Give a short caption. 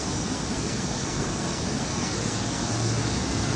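Hurricane wind rushing steadily, buffeting the microphone with a low rumble.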